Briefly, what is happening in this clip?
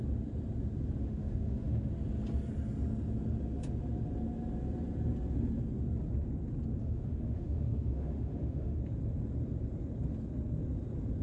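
A car driving: steady engine and road-noise rumble.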